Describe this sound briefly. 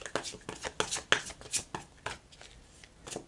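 A tarot deck (Light Seer's Tarot) being shuffled by hand.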